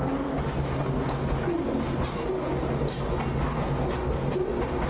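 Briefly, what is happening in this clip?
Moving freight train heard from aboard a rail car: a loud, steady rumble and rattle of the car's steel body and wheels on the track.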